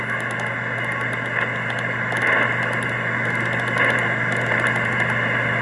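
Homebrew SSB receiver's speaker hissing with 40-meter band noise as it is tuned down the band in lower sideband, over a steady low hum. There are a few brief louder blips.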